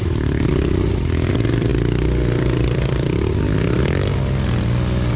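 Dirt bike engine running loud and revving up and down as the bike climbs a rocky, rutted trail step, with some clatter and scraping from the tyres and ground.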